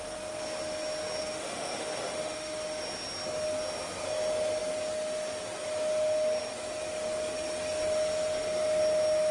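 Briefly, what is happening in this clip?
Vacuum cleaner motor running with a loud, steady whine over a rushing hiss.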